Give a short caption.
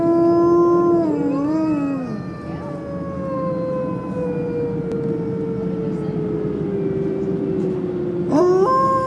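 Several gray wolves howling in chorus: long, overlapping howls, some held level and some slowly falling in pitch.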